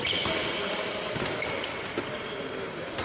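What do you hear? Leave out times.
Handballs bouncing and thudding on a wooden sports-hall floor in a large hall, with repeated short impacts throughout and players' voices behind them.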